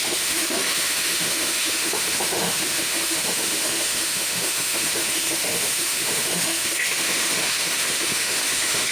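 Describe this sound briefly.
Chopped onion, tomato and green chilli sizzling in oil in a metal kadai.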